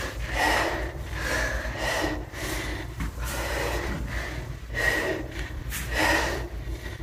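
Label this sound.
breathing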